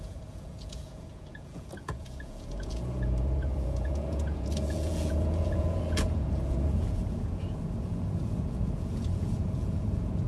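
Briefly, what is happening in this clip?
Car interior noise while driving in city traffic.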